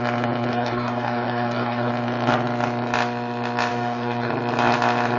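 High-voltage arc drawn from two microwave oven transformers wired in series, buzzing loudly at mains frequency with irregular crackles. It is a high-current arc at around 4,200 volts.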